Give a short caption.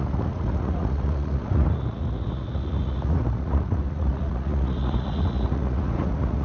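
Wind buffeting the phone microphone on a moving motorcycle, with the bike's engine and road noise running steadily underneath.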